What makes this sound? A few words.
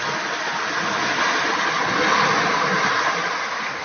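stream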